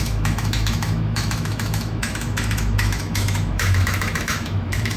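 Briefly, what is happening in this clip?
Typing on a Salamander TKL mechanical keyboard with broken-in, unlubed stock Cherry MX Brown switches and Cherry POM keycaps.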